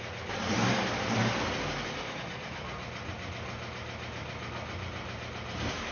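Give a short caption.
Air-cooled flat-four engine of an old Volkswagen Beetle running at low speed as the car creeps forward.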